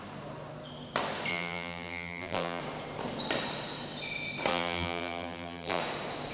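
Badminton rally: sharp racquet strikes on the shuttlecock, about six of them a second or so apart, echoing in the hall, with short high squeaks of shoes on the court between them.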